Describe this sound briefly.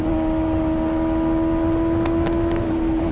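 Benelli 600i's inline-four engine through an SC Project slip-on exhaust, pulling hard at highway speed.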